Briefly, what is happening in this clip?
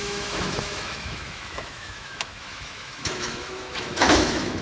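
Front-loading refuse truck's engine and hydraulics running with a steady whine while the raised bin is worked over the cab.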